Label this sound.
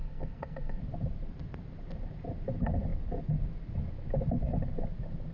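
knocks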